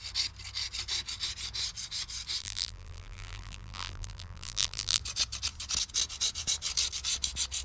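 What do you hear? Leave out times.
Hand scrubbing on a hard surface.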